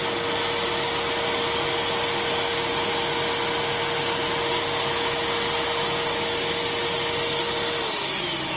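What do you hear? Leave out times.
Vacuum cleaner running steadily, sucking loose model railway ballast up through a collector head and hose.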